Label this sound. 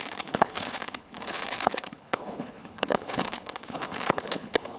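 firework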